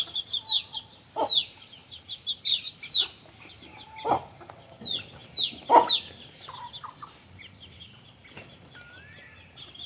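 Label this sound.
chickens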